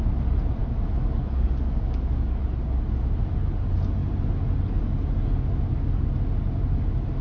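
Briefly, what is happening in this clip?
Steady road and engine noise of a truck heard from inside the cab while driving.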